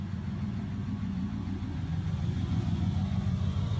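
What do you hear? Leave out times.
A 2016 Ram 2500's 6.7 L Cummins turbo-diesel idles steadily through a 4-inch straight-piped exhaust with its DPF and EGR deleted.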